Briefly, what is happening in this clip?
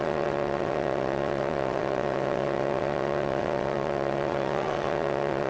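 Vermeer wood chipper's engine running steadily at constant speed, a loud unchanging drone with a steady hum of several tones.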